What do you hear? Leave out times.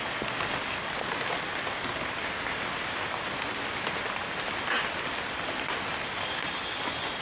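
Forest ambience.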